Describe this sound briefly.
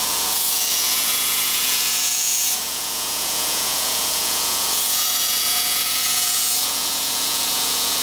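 Belt grinder running steadily.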